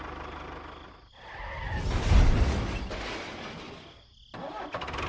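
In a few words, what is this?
motor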